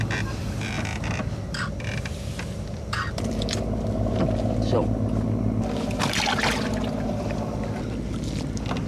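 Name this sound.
boat engine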